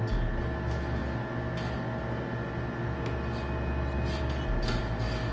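A steady background hum holding several fixed tones, with a few faint clicks and rustles as the microphone and its cable are handled on the boom arm.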